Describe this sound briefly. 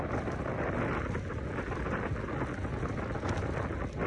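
Wind buffeting the microphone of a phone mounted on a road bike's handlebars during a descent at about 50 km/h: a loud, steady rush of noise strongest in the low end.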